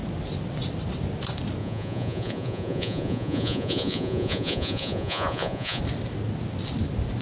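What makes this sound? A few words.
duct tape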